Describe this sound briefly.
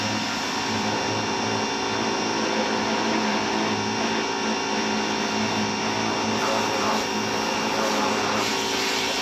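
Vacuum cleaner running steadily with a high motor whine.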